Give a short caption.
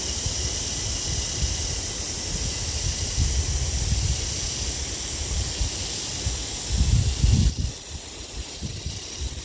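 Steady chorus of bush insects with a regular high pulsing chirp.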